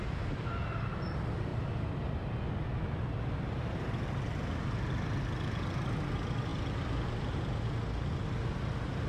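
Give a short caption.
Steady rumble of a moving motorbike in dense city traffic: the rider's own engine and road noise blend with the engines of the scooters, cars and vans alongside.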